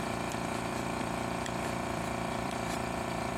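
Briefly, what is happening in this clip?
A steady mechanical hum with a fine low pulsing that holds level throughout, with a few faint light clicks.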